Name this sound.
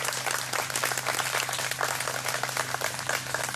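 applause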